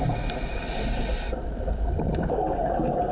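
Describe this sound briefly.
Underwater sound picked up by a diver's action camera.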